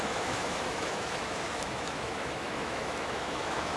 白沙灣, Shimen Dist., New Taipei City - the waves
Big waves, sound of the waves
Zoom H4n+Rode NT4(soundmap 20120625-45 )